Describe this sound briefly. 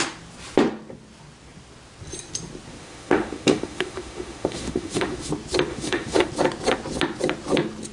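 Small metal lock parts clicking and clinking as a brass mortise lock cylinder is handled and taken apart, its cam plate coming off.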